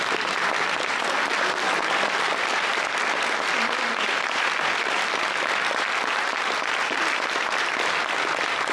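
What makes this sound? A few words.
audience applause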